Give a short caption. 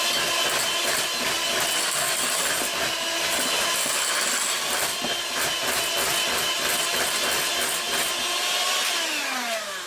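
Electric hand mixer beating cake batter of flour, butter, sugar and eggs in a glass bowl, its motor whining steadily with the beaters clicking against the bowl.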